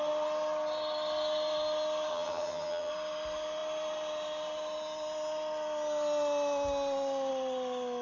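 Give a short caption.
A sports commentator's drawn-out 'goooool' shout.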